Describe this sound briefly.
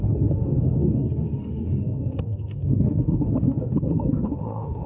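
Muffled underwater sound picked up by a GoPro in its waterproof housing: a scuba diver's regulator breathing and exhaled bubbles gurgling in a loud, uneven low rumble, with scattered clicks.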